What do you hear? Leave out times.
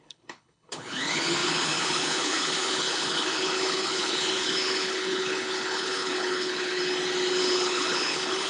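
Bagged Hoover WindTunnel upright vacuum cleaner switched on after a few clicks: the motor whines up to speed and runs steadily.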